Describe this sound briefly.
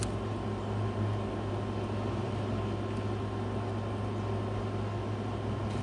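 Steady low hum of a small motor or fan.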